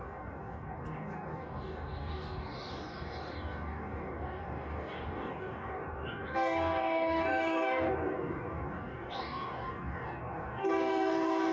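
SEPTA Silverliner V electric commuter train's Nathan K3LA horn sounding two long chime blasts, about four seconds apart, over a low steady rumble. These are the long blasts of the signal for the road crossing as the train approaches the station.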